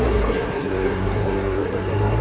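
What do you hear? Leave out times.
Bobcat T590 compact track loader's diesel engine running under working load, its speed dropping and picking up again several times as the machine works and moves, with a few sharp knocks.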